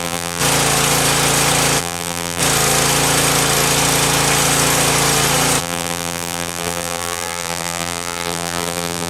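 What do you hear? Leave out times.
Small petrol engine of a home-built go-kart running steadily at high revs, with a few brief dips in pitch. A few knocks and a short quiet come before it.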